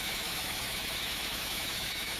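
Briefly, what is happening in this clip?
Engine-driven portable band sawmill running steadily, its blade cutting lengthwise through a heavy beam of hard acacia wood.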